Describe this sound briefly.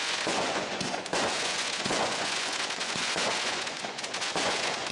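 Bad Boy Bunker Buster consumer firework barrage, a cake of 20, 25 and 30 mm tubes, firing shot after shot in rapid, unbroken succession. Sharp launch and burst reports come over a constant hiss of crackling stars.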